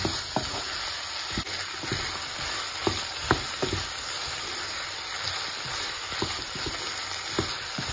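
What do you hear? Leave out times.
Diced vegetables sizzling in hot oil in a nonstick pan, stirred with a wooden spatula that scrapes and knocks against the pan at irregular intervals.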